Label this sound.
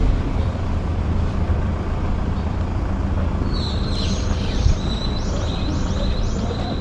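bird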